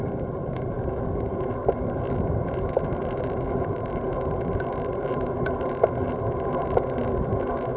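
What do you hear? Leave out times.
Bicycle riding on a town street, heard from a camera mounted on the bike: a steady rumble of wind and tyres with a steady hum. Several sharp ticks are scattered through it.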